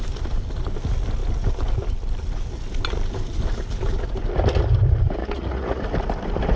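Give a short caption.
Bicycle riding over a bumpy dirt trail covered in dry leaves: tyres rolling and crunching, the bike clicking and rattling over bumps, with wind rumbling on the microphone.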